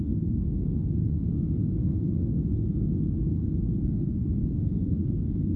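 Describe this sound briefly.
Boeing 737-700's CFM56-7B jet engines and airflow at climb power shortly after takeoff, heard inside the cabin over the wing: a steady low noise that does not change.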